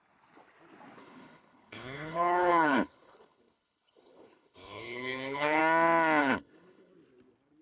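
Water buffalo mooing twice: two long, loud calls that each rise and then fall in pitch, the second longer than the first.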